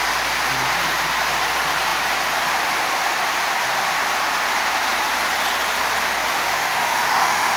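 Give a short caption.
Several Marx toy trains running at once on three loops of three-rail metal track, making a steady, dense rattle of wheels and motors on the rails.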